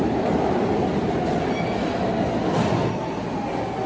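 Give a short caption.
SEPTA Market-Frankford Line subway train pulling into an underground station.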